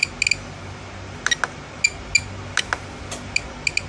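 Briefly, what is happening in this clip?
Spektrum DX8e transmitter giving short high beeps as its roller and buttons are worked through the setup menus.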